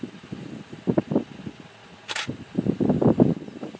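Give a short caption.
Wind buffeting the microphone in irregular low rumbling gusts.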